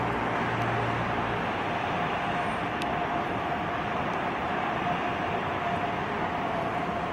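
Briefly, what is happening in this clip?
Steady city traffic noise, an even wash of road traffic.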